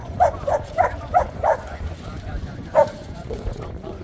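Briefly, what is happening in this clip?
A Jindo dog barking.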